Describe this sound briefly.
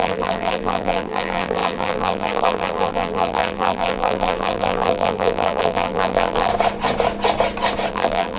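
Plane blade being rubbed back and forth on a 16,000-grit Shapton glass water stone in quick, steady strokes, the final polishing stage of sharpening.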